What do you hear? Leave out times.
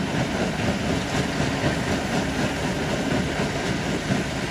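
Stone-crushing plant and diesel excavators running together: a loud, steady engine drone with a continuous fast rattle of broken rock.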